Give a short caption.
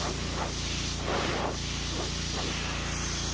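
Pressure washer spraying water onto a vinyl shed roof: a steady hiss of the jet over the hum of the pump.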